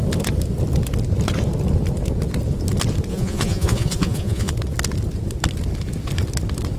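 Burning wood fire crackling, many small irregular snaps over a low steady rumble of flames, with a few sharper pops about a second in and twice around the middle.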